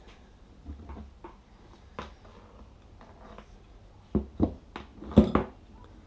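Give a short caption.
A backup camera, its cable and a metal mounting bracket being handled and set down on a wooden workbench: scattered knocks and clicks.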